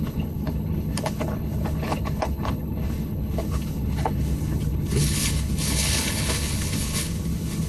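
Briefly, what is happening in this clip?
Steady low hum inside a parked car.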